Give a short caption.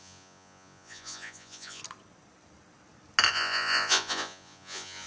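Steel spoon stirring hot milk in a steel pan, scraping and clinking irregularly against the pan with wet liquid sounds, as lemon juice curdles the milk into chhena.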